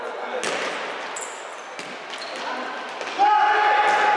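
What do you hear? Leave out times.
Futsal players shouting to one another in a reverberant sports hall.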